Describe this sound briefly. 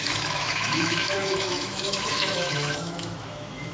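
Shaken curd buttermilk poured from a steel vessel into a clay pot.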